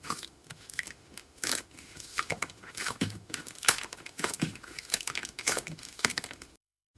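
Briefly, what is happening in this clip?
Slime being handled by hand, crackling in three stretches split by two brief gaps. It starts faint as a hand presses green clear slime packed with small beads.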